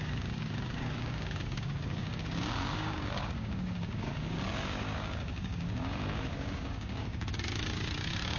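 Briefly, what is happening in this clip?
Off-road vehicle engine running under changing throttle, its pitch rising and falling repeatedly.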